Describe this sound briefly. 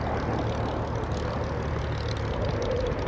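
Dassault Mirage 2000's single M53 jet engine during a low aerobatic display, a loud, continuous jet noise that swells and fades as the fighter manoeuvres.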